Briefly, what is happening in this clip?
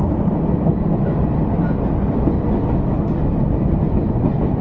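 Izuhakone Railway Sunzu Line electric commuter train, car 7301, running steadily along the line: an even rumble of wheels on rail with a few faint clicks.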